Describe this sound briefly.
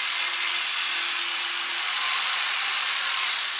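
Bosch GTS 254 table saw with an 1800 W motor, switched on with a sudden start and ripping a 2-inch strip off a plywood board. The blade's noise runs steadily through the cut.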